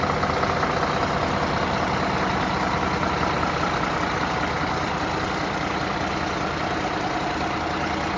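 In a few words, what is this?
truck engine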